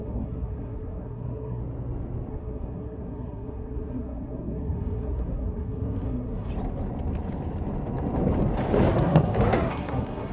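Steady road and engine noise inside a moving car on a snowy road. About seven and a half seconds in it rises to a loud rushing impact, with snow and dirt clattering against the windshield, then falls away quickly near the end.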